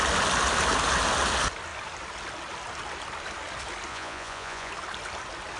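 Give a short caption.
Shallow creek water running and rippling over small rocks.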